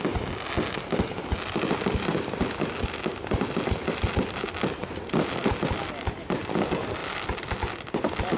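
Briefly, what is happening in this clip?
Aerial firework shells bursting in a rapid, unbroken barrage: dense overlapping bangs and crackle with hardly a gap between them.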